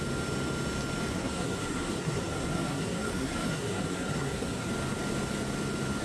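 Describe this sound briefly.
Cabin noise of a military transport plane in cruise: its turboprop engines drone steadily with a thin high whine, under a constant rush of wind through the open rear ramp door.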